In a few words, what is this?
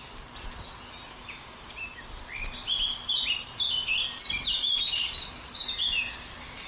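songbird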